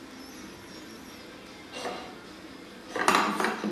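Small stainless-steel toy pots and utensils of a play kitchen clinking against each other: a single clink about two seconds in, then a louder rattling clatter of metal for most of the last second.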